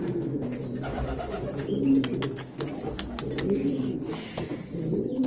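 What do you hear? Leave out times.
Pouter pigeons cooing: low, wavering coos repeated over and over, with scattered light clicks.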